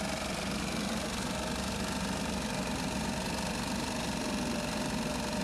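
Tohatsu MFS3.5A 3.5 hp single-cylinder four-stroke outboard motor running steadily in a test barrel of water, its propeller churning the water.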